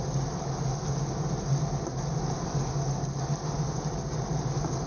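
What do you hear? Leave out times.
Chicken simmering in thick red chilli sauce in a wok, with a steady sizzling hiss and a steady low hum underneath.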